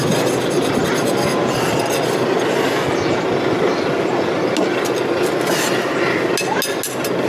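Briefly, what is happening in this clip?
Sharp metallic taps of a small hand tool on metal.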